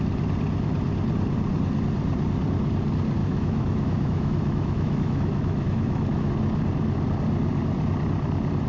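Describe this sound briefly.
Boeing B-29 Superfortress's four Wright R-3350 radial engines running at idle on the ground, a steady low drone that holds even throughout.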